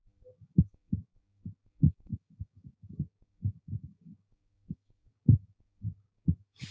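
Muffled keyboard typing heard over a call line: irregular low taps, several a second, over a faint steady hum, with a brief hiss near the end.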